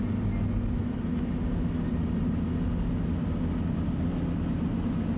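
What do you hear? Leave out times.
A car driving at highway speed, heard from inside: a steady engine drone whose pitch drifts slowly, over constant tyre and road noise.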